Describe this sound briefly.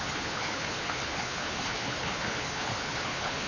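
Steady rain on a window pane: an even, unbroken hiss of many drops with no single drop standing out and no change in strength.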